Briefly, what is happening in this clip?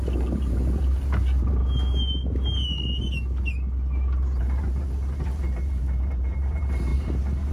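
Small trawler's engine running with a steady low drone while the trawl net is hoisted up on the boom.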